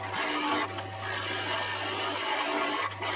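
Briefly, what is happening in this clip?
Wood lathe running while a skew chisel cuts a square segmented wooden keyring blank on a pen mandrel down to round: a loud, rough scraping over a steady motor hum.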